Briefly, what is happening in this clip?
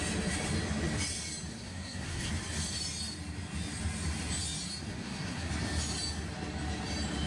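Loaded freight cars (tank cars and covered hoppers) rolling past close by: a steady rumble of steel wheels on rail.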